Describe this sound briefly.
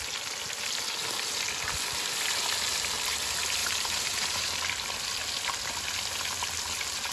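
Masala-coated vaala fish and curry leaves frying in hot oil in an aluminium pan: a steady sizzle with crackling, the oil hot enough to fry the fish vigorously.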